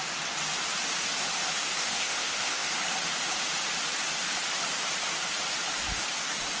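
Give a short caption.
Steady rain falling, an even hiss without distinct drops.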